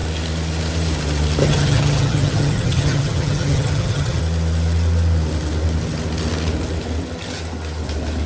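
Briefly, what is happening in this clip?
Shark PowerDetect Pet upright vacuum cleaner running on carpet: a steady motor hum under a rush of air as it sucks up lint and dust, swelling and easing a little as it is worked along the carpet.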